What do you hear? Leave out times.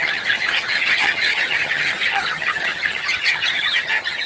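A large flock of caged white laying hens calling together: a dense, steady chorus of many overlapping short, high calls.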